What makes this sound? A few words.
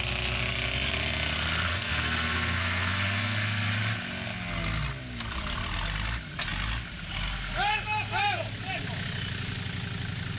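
4x4 engine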